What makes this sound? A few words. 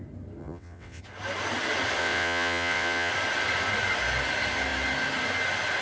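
heat gun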